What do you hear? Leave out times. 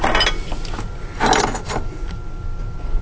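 An adjustable wrench and metal fittings clicking and clinking as an inline fuel pressure gauge fitting is worked into place, about ten short, sharp, irregular knocks.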